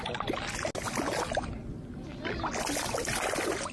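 A small hooked rainbow trout thrashing at the water's surface against the bank, splashing in short bursts, with a longer spell of splashing about three seconds in as it is lifted out on the line.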